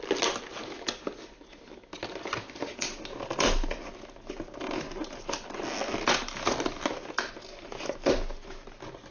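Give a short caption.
Action figure packaging being opened by hand: plastic and cardboard crinkling and tearing, with many sharp, irregular clicks and snaps.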